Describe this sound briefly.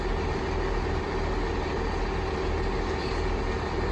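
Class 158 diesel multiple unit standing at a platform, its underfloor diesel engine idling steadily.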